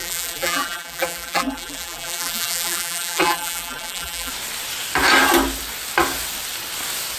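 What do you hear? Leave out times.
Meat skewers and liver sizzling in tare on a thick steel griddle plate, a steady high hiss. Metal spatulas scrape and knock against the plate again and again, giving sharp clicks, some in quick clusters.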